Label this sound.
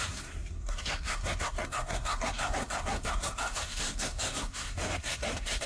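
rubbing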